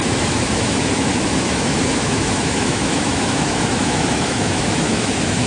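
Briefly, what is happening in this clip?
Flood-swollen, muddy river pouring over a small cascade: a steady, even rush of white water.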